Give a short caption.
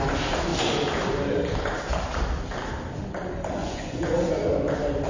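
Indistinct chatter in a large hall, with scattered sharp clicks of a table tennis ball bouncing and a few brief high squeaks.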